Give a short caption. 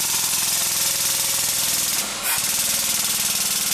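Air-over-hydraulic bottle jack on a shop press brake pumping with a loud, rapid buzzing chatter as it drives the brake down and bends a sheet-metal panel.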